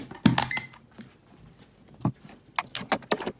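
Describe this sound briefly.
Irregular metallic clicks, clinks and knocks of hands handling a power supply's sheet-metal case, test leads and small screws during reassembly.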